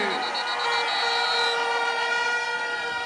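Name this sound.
PA system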